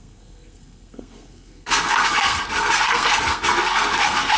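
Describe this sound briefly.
A utensil scraping rapidly against a wooden salad bowl as Caesar dressing is whisked, a fast run of rough rubbing strokes.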